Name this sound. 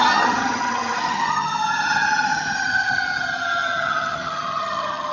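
fire truck siren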